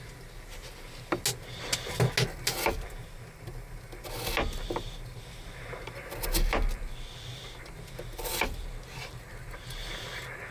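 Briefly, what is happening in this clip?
Kitchen knife cutting peeled raw potatoes on a wooden cutting board. The blade knocks sharply on the board a dozen or so times at irregular intervals.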